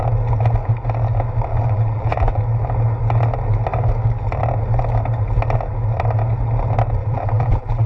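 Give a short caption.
Bicycle riding noise picked up by a handlebar-mounted GoPro Hero 4: a steady low hum of tyre and road vibration.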